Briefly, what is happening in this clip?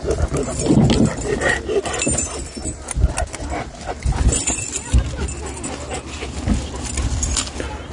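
Large Caucasian Ovcharka dog panting, over handling and jingling noises as a car's rear door is opened and things are moved about.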